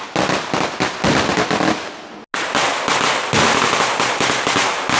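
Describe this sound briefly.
A long string of firecrackers going off, a rapid crackle of many sharp bangs.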